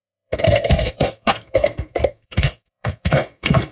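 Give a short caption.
Hollow plastic knocks as the red container of a manual onion chopper is tapped over a plastic mixing bowl to shake the chopped onion out. One knock.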